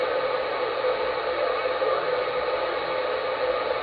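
Steady static hiss from a Uniden 980SSB CB radio tuned to channel 38 lower sideband, with no clear voice coming through.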